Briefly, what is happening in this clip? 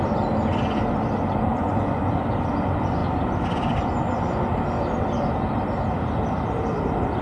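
Airbus A321neo jet airliner on approach, its CFM LEAP-1A turbofans making a steady broad rumble that slowly fades as the aircraft moves away.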